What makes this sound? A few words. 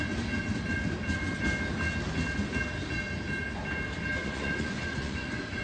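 freight train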